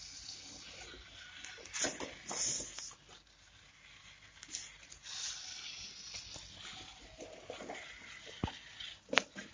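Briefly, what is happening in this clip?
Small motor-driven walking robot with four-bar-linkage wooden legs stepping over clay roof tiles, the legs scraping and knocking on the tiles. There are a few sharp clicks.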